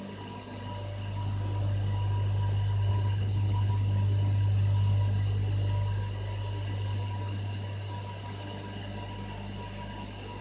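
Steam turbine-generator sets running at a power station: a steady deep hum with several steady high whines over it. It grows louder about a second in and eases off again about six seconds in.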